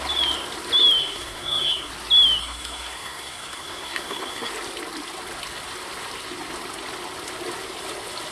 Svatý Jan pod Skalou 40, 266 01 Svatý Jan pod Skalou, Czechia - healing spring of Saint Ivan
the sound of the water running from the spring in the cave of Saint Ivan in the Svatý Jan pod Skalou Monastery.